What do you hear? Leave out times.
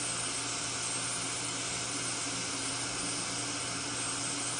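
Steady hiss with a faint machine hum from running dental equipment during diode-laser surgery on the gum, unchanging throughout.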